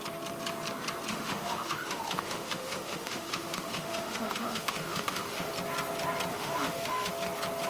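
Treadmill running with a steady motor hum, and a quick even ticking, about five a second, of a small dog's trotting feet on the belt. One sharper click comes near the end.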